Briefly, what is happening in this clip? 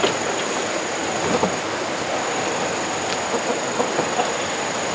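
Outdoor ambience: a steady high insect drone.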